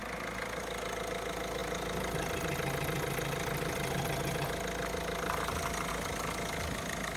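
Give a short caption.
Peugeot 307's 1.6 HDi DV6TED4 four-cylinder turbodiesel idling steadily, heard close up from the open engine bay.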